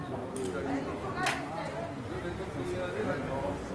Villars-sur-Var, France - Relaxed weekend café ambience
Sitting in the square in Villars Sur Var, you can hear people sitting and talking outside the cafe to the right, and in the distance in the centre people standing and talking outside the church. You can also faintly hear a fountain, and occasional cars winding around the roads.
Recorded on a Zoom H4n internal mics.
20 February 2016